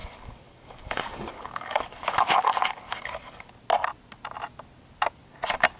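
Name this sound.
dog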